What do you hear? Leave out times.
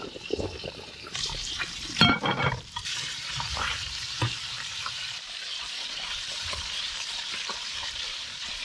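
Fish frying in hot oil.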